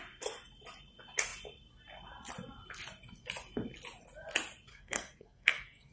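A person chewing a cheese chicken burger with the mouth open, making wet smacking clicks about twice a second, about a dozen in all.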